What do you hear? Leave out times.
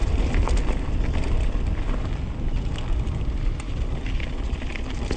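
Mountain bike riding down a rough dirt singletrack: tyres running over roots and rocks, with the bike clattering and rattling over a steady low rumble.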